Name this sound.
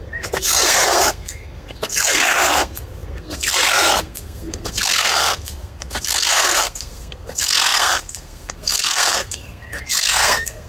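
masking tape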